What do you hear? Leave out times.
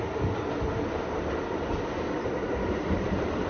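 R62A subway car running express at speed, heard from inside the car: a steady rumble and rail noise.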